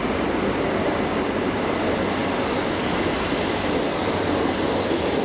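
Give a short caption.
High Speed Train with a Class 43 diesel power car moving past on the platform road.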